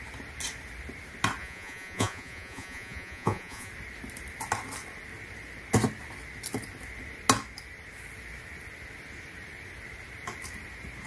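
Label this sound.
bottle handling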